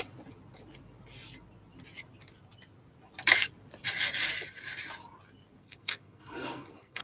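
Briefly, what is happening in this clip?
Pieces of cardstock handled on a cutting mat.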